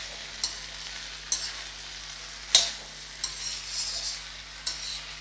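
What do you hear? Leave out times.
Chopped okra with onion frying in a metal kadhai, sizzling steadily while a slotted metal spatula stirs it with repeated scrapes against the pan. One sharp metal knock.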